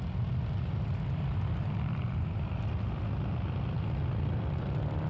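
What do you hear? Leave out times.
A large pack of Harley-Davidson motorcycles rolling past slowly: a steady deep rumble of many V-twin engines, with now and then a single bike revving up and down.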